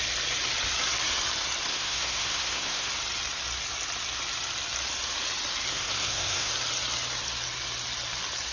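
Lamb chops sizzling in butter in a nonstick frying pan, a steady high sizzle that cuts off suddenly near the end.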